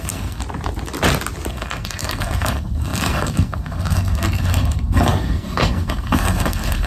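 Packaging crinkling and rustling as it is handled, in a string of short, irregular rustles and light clicks, with one sharper click near six seconds in.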